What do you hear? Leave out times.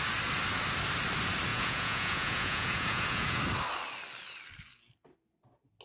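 Handheld power drill with a twist bit boring out a stripped screw hole in a wooden rifle stock's butt, enlarging it to take a dowel plug.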